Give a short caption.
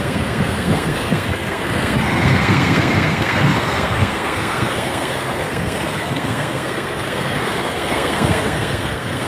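Vehicle driving through deep floodwater: a continuous rush and slosh of water being pushed aside by the vehicle, with wind buffeting the microphone.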